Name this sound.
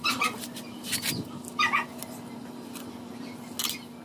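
pruning shears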